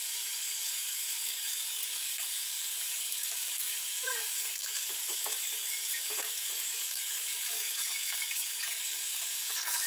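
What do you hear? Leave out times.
Two people brushing their teeth at a bathroom sink: a steady hiss.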